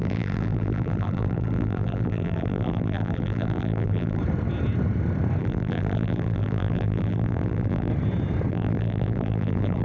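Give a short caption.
Steady, loud wind buffeting the phone's microphone while riding a motorcycle at speed, with the bike's running and road noise underneath.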